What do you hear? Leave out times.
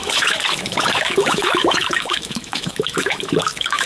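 Hands working raw whole chickens: irregular wet squelches and slaps of the slippery skin and flesh.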